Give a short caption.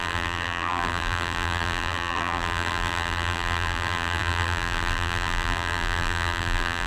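Honda Super Cub C125's single-cylinder four-stroke engine running steadily while riding at road speed.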